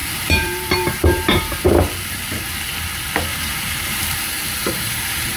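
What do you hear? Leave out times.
Zucchini slices and tomato sizzling in butter and oil in a pan, stirred with a plastic spoon.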